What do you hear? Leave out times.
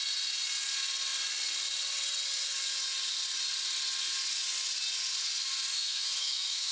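Large circular head saw of a sawmill ripping lengthwise through a log on the carriage, a loud, steady, high-pitched sawing noise.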